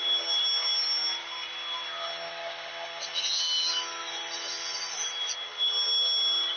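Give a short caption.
Cordless angle grinder with an abrasive cutoff wheel running with a steady whine, deburring the cut end of a flexible drain-cleaning shaft. About five loud rasping bursts come each time the wheel is worked around the metal edge.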